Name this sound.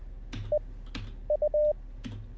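Morse code tone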